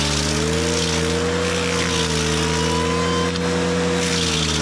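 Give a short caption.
Ventrac 4520Z compact tractor's engine running hard, its pitch sagging and recovering again and again as the KC220 stump grinder's cutting wheel bites into a stump. A rushing hiss from the cutting rises and falls with each pass.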